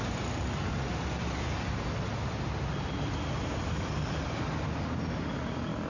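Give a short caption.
Steady road traffic on a busy city street: cars, pickups and motorcycles driving past close by, their engines and tyres blending into a continuous rumble.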